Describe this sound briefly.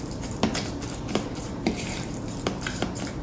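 A utensil stirring tuna and mayonnaise in a bowl: a soft, wet mixing noise with light, irregular clicks as the utensil taps the bowl.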